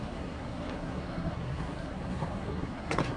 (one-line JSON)
{"title": "鐵線里, Magong City - Wind and Banner", "date": "2014-10-23 12:37:00", "description": "Wind and Banner, At bus stop, Close to being dismantled prescription\nZoom H2n MS+XY", "latitude": "23.53", "longitude": "119.60", "altitude": "4", "timezone": "Asia/Taipei"}